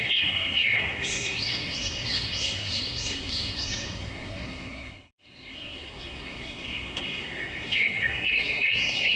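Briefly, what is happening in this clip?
Birds chirping with many short, repeated calls over a steady outdoor hiss.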